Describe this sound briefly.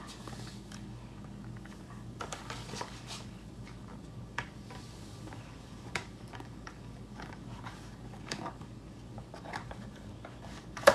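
Handling noise from a plastic Shopkins display case on a stone countertop: faint scattered clicks and rustles.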